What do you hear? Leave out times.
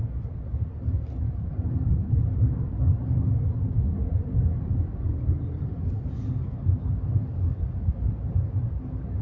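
Car cabin noise while driving.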